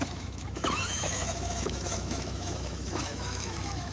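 Battery-powered ride-on toy car driving on asphalt: its electric motor and gearbox hum steadily while the hard plastic wheels rumble over the pavement, with a few sharp clicks as it bumps along.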